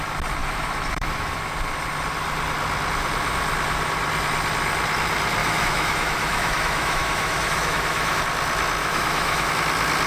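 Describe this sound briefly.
International Harvester 966 tractor's engine running steadily as the tractor drives slowly past, close up.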